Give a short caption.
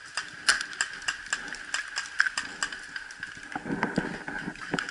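Paintball markers firing: a long run of sharp pops at uneven spacing, some in quick strings.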